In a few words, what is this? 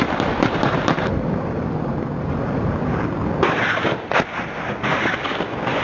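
cannon, helicopter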